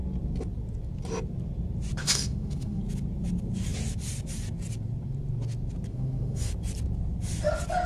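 A rooster pecking at rice and grit on the ground, heard as scattered short clicks. About seven and a half seconds in, a rooster crows once, and the crow runs to the end.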